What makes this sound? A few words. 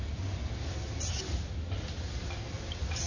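spray paint can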